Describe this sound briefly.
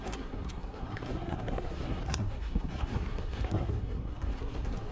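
Riding noise of a mountain bike rolling fast down a leaf-covered dirt trail: steady wind rush on the bike-mounted camera's microphone with tyre rumble and scattered clicks and rattles from the bike.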